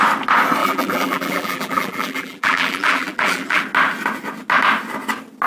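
Chalk writing on a chalkboard: a run of short scratching strokes and taps, in bursts with brief pauses between them.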